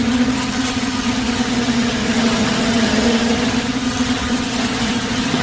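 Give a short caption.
Electric motors and propellers of an FPV drone in flight, heard from its onboard camera.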